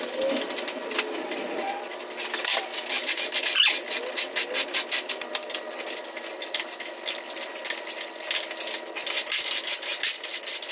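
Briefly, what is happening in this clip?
Tool clicking in quick runs as cylinder-head bolts are loosened on a 4.8-litre LS V8: a ratchet wrench working off the small and large head bolts.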